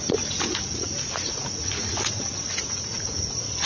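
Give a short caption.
Footsteps on leaf litter and twigs along a steep forest path: irregular crunches and clicks.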